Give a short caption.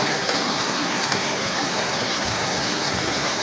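Rainwater pouring steadily from a downpipe into a collection tank, a continuous rushing splash mixed with the hiss of falling rain.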